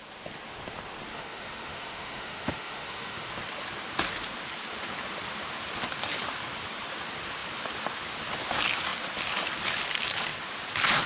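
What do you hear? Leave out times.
Steady rush of stream water under sharp, irregular taps of a large knife blade striking a wooden stump as wood is shaved into tinder.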